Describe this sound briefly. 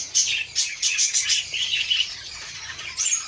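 A flock of zebra finches calling over one another in a continuous high chatter, busier in several stretches.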